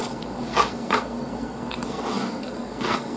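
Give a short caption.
A person chewing a mouthful of sushi roll, with a few short wet smacks at irregular moments, over a steady low hum.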